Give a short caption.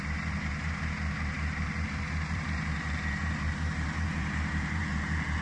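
Machine blueberry harvester working.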